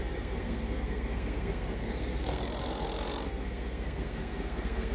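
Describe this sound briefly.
Diesel engine of a ready-mix concrete mixer truck running steadily, a continuous low drone.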